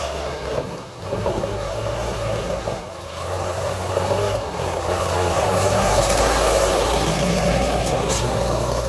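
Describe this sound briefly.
Diesel engine of a Sonalika All Rounder 55 hp tractor running steadily under load while pulling a tine cultivator through dry soil. Its loudness and pitch shift several times.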